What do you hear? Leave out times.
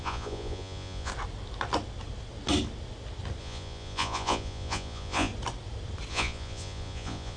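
Sharp, scattered clicks and taps from handling a metal Blu-ray SteelBook case: the discs pressed onto the plastic hubs and the case closed, with three louder clacks among the lighter ticks.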